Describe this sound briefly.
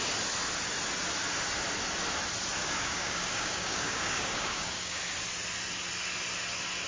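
Flame-cutting torches hissing steadily as they burn through wet steel plate, under a steady low machine hum.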